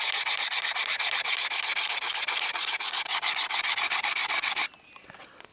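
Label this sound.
knife sharpener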